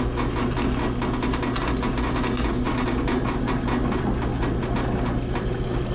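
Porter Cable PCB660DP floor drill press running with a steady motor hum, its bit boring into a block of wood with a dense rapid ticking, then the quill rising as the bit withdraws.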